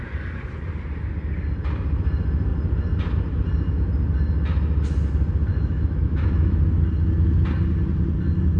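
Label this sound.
passenger train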